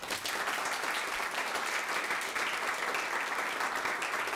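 Audience applauding, starting abruptly and holding steady: many hands clapping at the end of a lecture.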